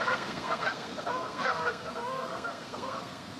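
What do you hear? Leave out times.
A flock of Canada geese in flight, honking, with many calls overlapping over a rushing noise.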